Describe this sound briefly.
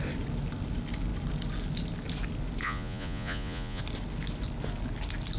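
Close-miked eating of shell-on seafood: quiet chewing and handling of shells.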